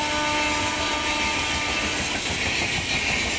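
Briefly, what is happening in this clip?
Indian Railways passenger coaches rushing past, their wheels clattering and rumbling on the track.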